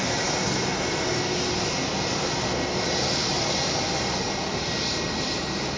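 Twin jet engines of a Boeing 777-200 airliner running at low thrust as it taxis and turns onto the runway. They make a steady rushing noise with a thin steady whine.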